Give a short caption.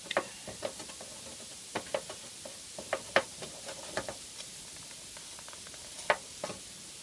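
A small clear plastic vial handled by fingers while its tissue-paper packing is picked out, giving light, irregular clicks and rustles in small clusters.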